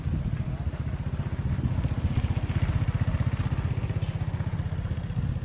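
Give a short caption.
A small engine running steadily close by: a low rumble with a rapid, even pulse.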